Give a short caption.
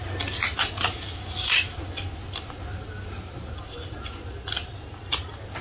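Hands handling sticker sheets: sharp crackles and clicks of paper backing being peeled and bent, and fingertips pressing stickers onto a MacBook Air's aluminium lid.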